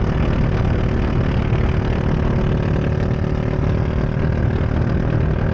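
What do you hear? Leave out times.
Go-kart engine running hard on a lap, heard from the driver's seat, its pitch rising and falling as the kart speeds up and slows for corners.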